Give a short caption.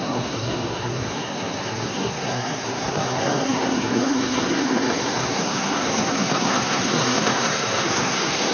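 Model HST (InterCity 125) train running on the layout's track.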